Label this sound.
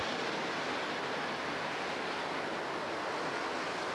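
ambient noise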